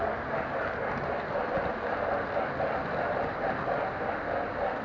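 Model train running on its layout, heard from a camera riding on a flatcar right behind the steam locomotive's tender: a loud, steady rolling and running noise of wheels on track and motor, with a regular pulsing.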